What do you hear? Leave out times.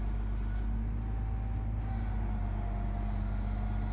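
Truck engine running steadily to drive the hydraulics of a Palfinger knuckle-boom crane as the boom is worked, a constant hum and whine that shifts a little in pitch as the load changes. Several brief hisses come and go over it.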